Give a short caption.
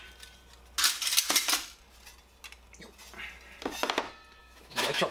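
Thick stainless-steel panels of a compact folding fire grill (笑's B-6君) clinking and clattering as they are unfolded and fitted together by hand, in several bursts of metal knocks with brief ringing.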